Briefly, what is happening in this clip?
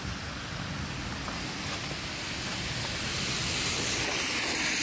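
Cars passing on a wet road.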